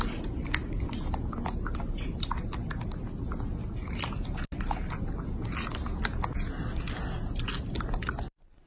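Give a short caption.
Close-up biting and chewing of a baby macaque eating a fresh strawberry: wet, crunchy clicks over a steady low rumble.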